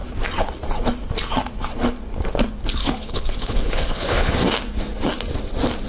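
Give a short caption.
A person biting and chewing mouthfuls of fluffy, snow-like ice close to a clip-on microphone: dense, continuous crunching with many sharp crackles.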